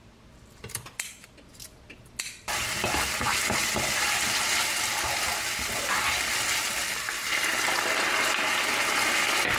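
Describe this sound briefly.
A few light clicks.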